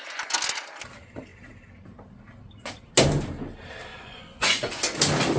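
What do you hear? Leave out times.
Metal truck door being worked off its hinges.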